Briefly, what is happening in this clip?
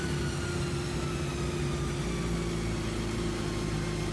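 MV Agusta Brutale 1090RR's inline-four held at full throttle near the top of its rev range on a chassis dyno, with the dB killer fitted.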